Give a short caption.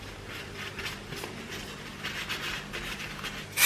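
Aerosol spray paint can spraying the grinder's metal parts.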